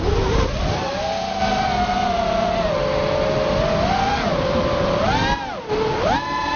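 Whine of a 5-inch FPV quadcopter's four Rotorgeeks 2204 2300kv brushless motors and HQ 5040 tri-blade props, rising and falling with the throttle: it climbs about half a second in, holds, sags, then drops sharply and surges back up near the end. Wind rushes over the onboard camera's microphone beneath it.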